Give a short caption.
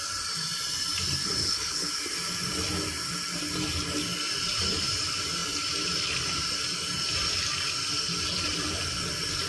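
Kitchen tap running steadily into a stainless-steel sink while a frying pan is rinsed and scrubbed with a sponge.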